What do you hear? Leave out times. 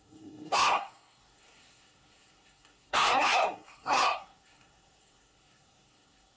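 Yorkshire terrier barking loudly.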